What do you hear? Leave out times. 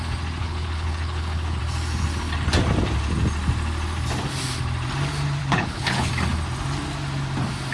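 Garbage truck's diesel engine running while its automated side-loader arm grabs, lifts and dumps a green-waste cart, with knocks of the cart and bin and hisses of air.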